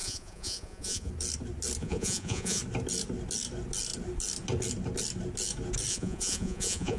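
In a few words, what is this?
ratchet wrench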